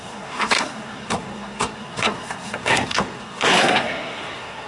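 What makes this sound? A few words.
trailer door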